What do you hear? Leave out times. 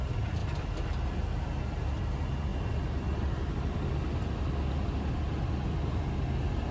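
Steady low drone of a Mack Titan semi truck's diesel engine, with road and wind noise, heard from inside the cab while cruising at highway speed.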